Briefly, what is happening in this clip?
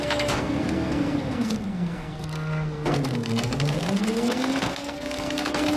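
Rear-loader garbage truck's packer crushing an upholstered recliner, with repeated cracking and splintering of its wooden frame. Under it the truck's engine runs.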